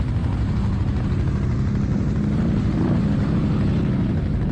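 ATV engines running, a loud, steady low rumble.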